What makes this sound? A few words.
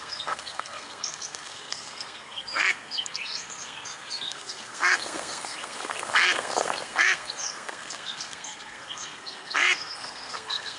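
duck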